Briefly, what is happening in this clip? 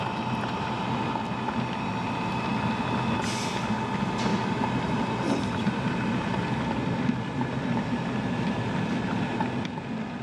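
Model train running on a DCC sound-fitted layout: a rake of coil wagons rolls past with a steady rumble and hum and a few sharp clicks.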